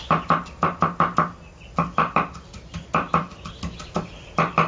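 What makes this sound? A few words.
knife chopping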